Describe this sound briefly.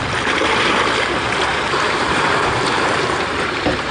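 Rowboat under oars at sea: water splashing and lapping along the hull.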